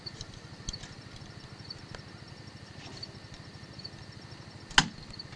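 Metal repair work by hand: light clinks of tools and scrap metal pieces, with one sharp metallic knock about five seconds in, over a steady low pulsing hum.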